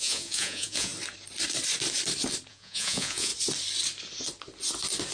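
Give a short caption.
Knife blade slitting packing tape and wrapping on a parcel.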